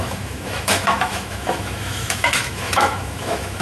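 About seven light clicks and knocks from turntable and mixer gear being handled, spaced irregularly, over a faint steady hum.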